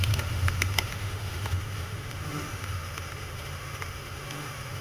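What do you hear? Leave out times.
Snowmobile engine under way, its pitch rising and falling several times as the throttle is worked, with scattered small ticks of snow thrown up against the machine.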